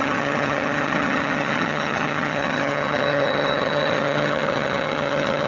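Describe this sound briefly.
Massey Ferguson 385 tractor's four-cylinder diesel engine running steadily under load while pulling a potato planter through the field.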